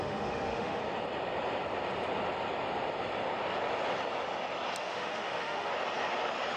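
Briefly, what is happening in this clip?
Class 56 diesel locomotive's Ruston-Paxman V16 engine working hard under power, a loud, steady screaming note as it hauls its train. This high-revving scream is the typical Class 56 'thrash'.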